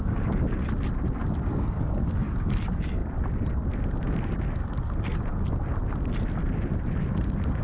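Wind buffeting the camera microphone on a paddled surfski, a steady low rumble, with a few brief splashes of paddle blades and spray.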